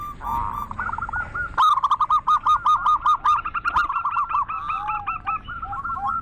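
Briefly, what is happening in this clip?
Zebra doves (local perkutut), male and female, cooing busily in overlapping bouts: fast runs of short, clipped coos, at times two birds at once.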